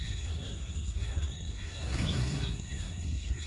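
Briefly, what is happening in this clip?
Birds chirping and calling over a steady low background hum.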